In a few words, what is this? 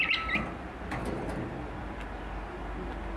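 budgie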